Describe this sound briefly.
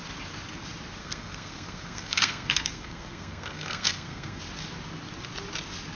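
Pages of a Bible being leafed through at a lectern: a few soft paper rustles and flicks, otherwise faint room tone.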